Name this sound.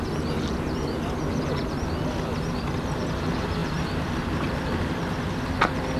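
jet engine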